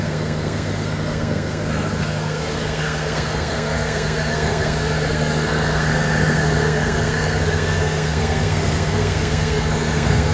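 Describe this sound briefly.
Raj 14-inch flour mill, driven by a 3 hp electric motor, running steadily with a constant low hum while grinding pearl millet.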